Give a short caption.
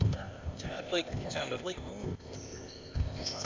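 A basketball bouncing repeatedly on a hardwood gym floor during a pickup game, a run of short thuds, with indistinct players' voices in a large indoor hall.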